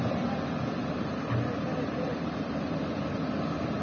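Diesel engines of a Komatsu PC200 excavator and a loaded Canter dump truck running steadily. A sharp knock comes right at the start and a lighter one about one and a half seconds in.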